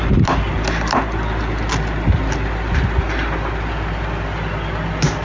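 Handling noise: a few scattered light clicks and knocks of objects being moved on a desk, the loudest a quick pair near the end, over a steady fan hum.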